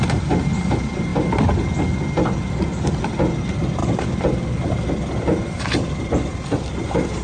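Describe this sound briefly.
Mack MRU rear-loader garbage truck idling, with knocks and bangs as plastic carts are tipped into the rear hopper.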